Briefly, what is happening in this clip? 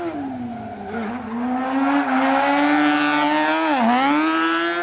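Honda Hornet 600 inline-four motorbike engine in a modified Piaggio Ape three-wheeler, revved hard while drifting.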